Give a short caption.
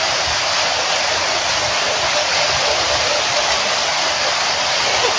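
Steady rushing hiss with no distinct events, of the kind given by running water or wind through forest foliage.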